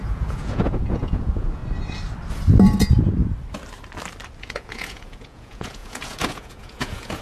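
Rummaging through discarded items: rustling and handling noises, with one loud knock that rings briefly a little over two and a half seconds in, then scattered light clicks and rustles.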